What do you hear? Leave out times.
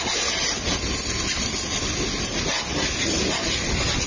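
High-pressure washer jet spraying water onto a motorcycle's wheel and frame, a steady loud hiss.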